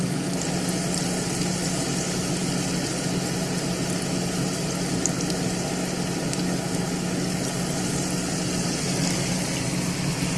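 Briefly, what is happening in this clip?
Battered onion and cabbage fritters deep-frying in hot oil in a cast-iron skillet: a steady sizzle and bubbling with occasional sharp crackles.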